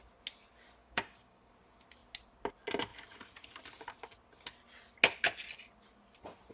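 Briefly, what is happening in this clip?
Small screwdriver driving screws into a laptop's plastic bottom cover.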